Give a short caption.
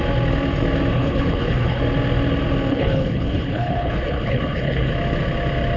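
Snow plough truck's engine running steadily while driving, heard from inside the cab, with a constant low hum.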